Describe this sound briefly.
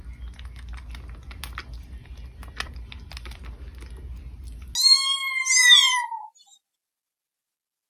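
A kitten purring with a steady low rumble while suckling from a feeding bottle, with fine clicking from its sucking.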